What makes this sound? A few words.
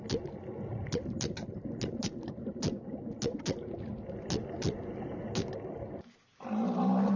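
animal roar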